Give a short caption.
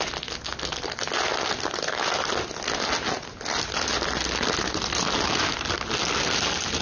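Packaging crinkling and crackling as it is pulled and torn open by hand, with irregular sharp crackles throughout.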